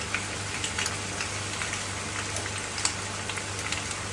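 Sauce-coated pasta sizzling gently in a frying pan on a gas stove, with scattered small pops and crackles over a steady low hum.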